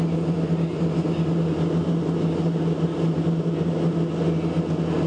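Steady engine drone heard inside a regional airliner's cabin on short final to landing, a strong low hum under a broad rushing noise.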